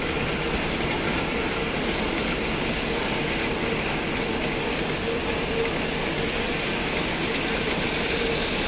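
N-gauge model train running on the layout: a steady motor hum with a rolling hiss that grows louder about seven and a half seconds in, then cuts off suddenly near the end.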